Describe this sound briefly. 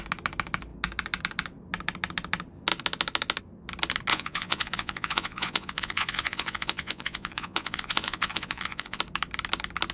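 Typing on a custom Idobao ID80 Crystal mechanical keyboard with Divinikey Oni linear switches, a polycarbonate plate, PE foam and Drop DCX ABS keycaps: a dense stream of keystroke clacks. It starts just after a brief silence.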